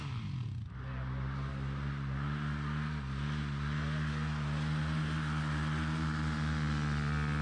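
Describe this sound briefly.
Yamaha sport ATV engine under hard throttle climbing a sand dune.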